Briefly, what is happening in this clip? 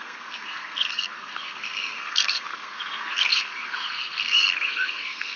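Several small birds singing and chirping together, a run of quick warbling phrases, some overlapping, over a steady hiss.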